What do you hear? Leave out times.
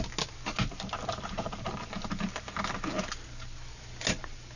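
Scattered light clicks and taps of clear acrylic stamps and a stamp-positioner platform being handled while a leaf is re-inked and stamped.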